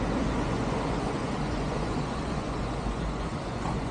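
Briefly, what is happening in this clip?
Heavy rain falling steadily onto floodwater and pavement, a dense even hiss with a low steady hum underneath.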